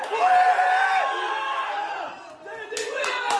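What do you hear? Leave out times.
A small group of men shouting and cheering in a room, celebrating a goal.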